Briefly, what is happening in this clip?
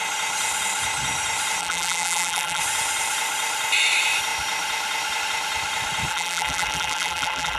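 Radio-controlled model excavator working, its drive running with a steady mechanical whine, with rattling and scraping as it digs and swings.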